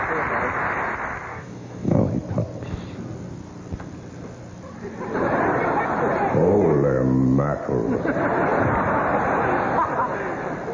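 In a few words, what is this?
audience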